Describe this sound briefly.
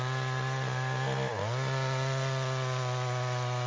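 Chinese-made two-stroke chainsaw running at full throttle while cutting into a large mahogany trunk.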